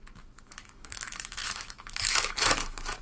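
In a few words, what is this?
foil wrapper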